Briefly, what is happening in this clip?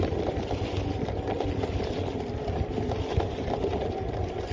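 Specialized Turbo Levo electric mountain bike riding dry singletrack: a steady hum from the mid-drive motor over the rolling noise of tyres on dirt and dry leaves, with occasional knocks from the bike over bumps.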